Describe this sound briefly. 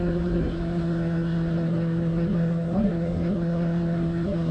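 Yamaha YZF-R3's parallel-twin engine running at a steady cruise under a rider, with wind rush.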